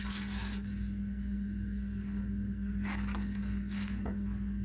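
Paper pages of a picture book rustling as they are turned, in two short rustles: one just after the start and another about three seconds in. A steady low hum runs underneath.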